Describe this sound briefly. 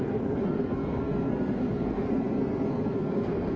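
Cabin noise of a jet airliner rolling along the runway just after landing.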